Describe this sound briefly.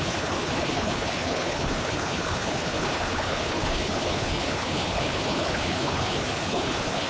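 Small waterfall pouring into a rocky pool: a steady rush of falling and splashing water.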